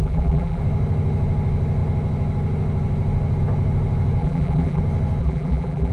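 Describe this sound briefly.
Passenger train running, heard from inside the driving cab: a steady low drone with a few constant tones above it.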